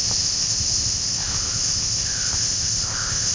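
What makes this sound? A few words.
cicadas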